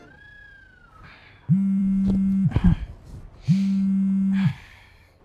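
Smartphone vibrating with an incoming call: a low steady buzz, about a second on and a second off, three times.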